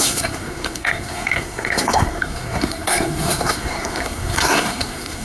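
A few light, scattered clinks and knocks, like metal or dishes being handled, the sharpest a little past two and a half seconds in.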